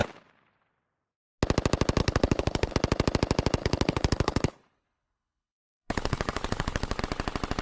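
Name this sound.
rifle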